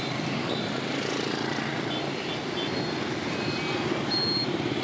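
Dense city traffic of motorbikes and scooters with cars mixed in, their engines running steadily as they stream past close by, with a few short high beeps near the end.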